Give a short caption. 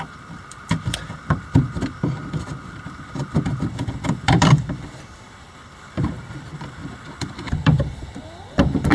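Clicks and knocks of a boat's rack-and-pinion steering worked by hand, its newly replaced pinion gear running the rack along under the gunwale.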